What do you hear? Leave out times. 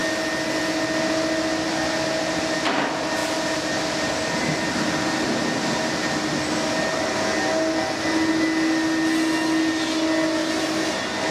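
CNC router spindle running at a steady high-pitched whine while milling wooden stair treads, with the dust extraction running.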